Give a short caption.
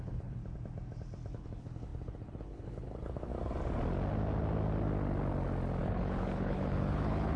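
Paramotor engine and propeller running in flight.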